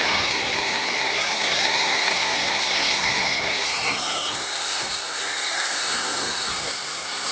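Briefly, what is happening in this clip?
Pressure washer running and spraying: a steady motor hum under a loud hiss of spray.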